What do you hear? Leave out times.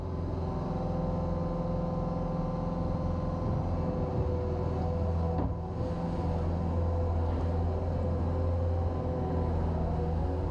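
Cat 289D compact track loader's diesel engine running steadily at working speed while it tracks over and spreads gravel, with a constant whine over the low engine hum.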